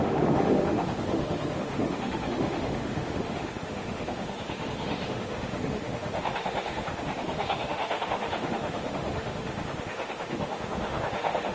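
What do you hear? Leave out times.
BR Standard 4MT 2-6-0 steam locomotive No. 76017 hauling a train of coaches past.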